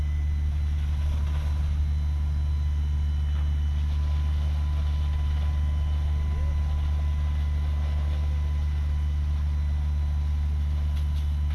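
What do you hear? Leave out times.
Large diesel engine running steadily at a constant speed, the fire engine pumping water to the hose lines, with a deep unchanging hum.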